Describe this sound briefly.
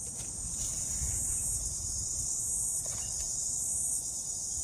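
Steady high-pitched chorus of insects that swells and fades slightly, over a low background rumble, with a few faint clicks.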